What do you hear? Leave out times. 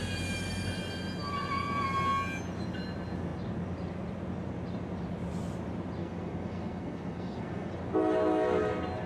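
MARC bi-level commuter train passing with a steady low rumble.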